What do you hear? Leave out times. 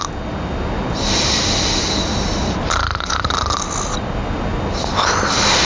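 A man snoring in his sleep.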